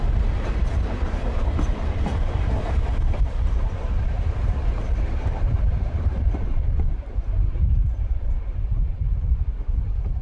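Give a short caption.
Two-car historic electric tram rolling past on its track, wheels rumbling and clicking over the rail joints.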